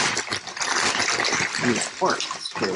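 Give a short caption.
Plastic LEGO pieces and parts bags rustling and clicking as they are handled and sorted on a desk. The sound comes in crackly bursts with short pauses.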